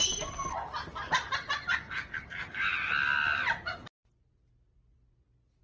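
A husky's high-pitched, scream-like cries mixed with scattered clicks and taps. They cut off abruptly about three and a half seconds in, leaving near silence.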